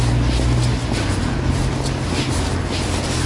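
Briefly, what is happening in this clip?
Footsteps on paving stones at a walking pace, with the padded coat swishing against itself at each stride, over a low steady hum.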